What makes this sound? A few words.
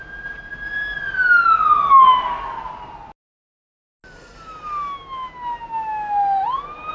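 siren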